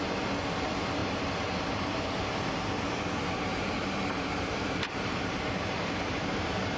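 Steady loud hiss, with two brief clicks, one just after the start and one about four and a half seconds in.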